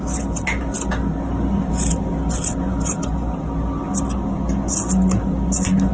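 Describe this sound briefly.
Scissors snipping through yarn, trimming the strands of a yarn pom-pom.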